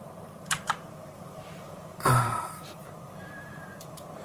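Computer mouse clicks while working through BIOS menus: a quick pair of clicks about a second in and a few lighter clicks later. A short low vocal sound, a sigh or grunt, comes in the middle.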